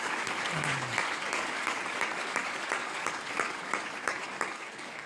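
Audience applauding, the applause fading away toward the end. One person's loud, close claps stand out over it at about three a second from about half a second in.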